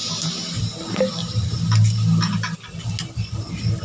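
Charcoal fire under a wire grill grate, with scattered sharp ticks and crackles about once or twice a second over a faint low hum.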